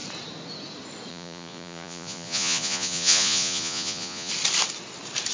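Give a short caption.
Footsteps on dry fallen leaves, rustling and crackling.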